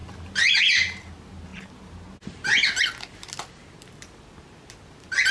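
A pet parrot calling three times, short high calls that waver quickly in pitch, about two and a half seconds apart.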